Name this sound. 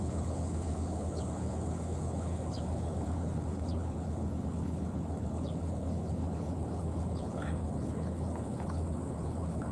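ambient noise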